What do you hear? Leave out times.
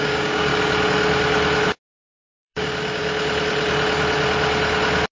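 Self-loading concrete mixer truck's diesel engine running steadily while its hydraulic loading bucket arm rises.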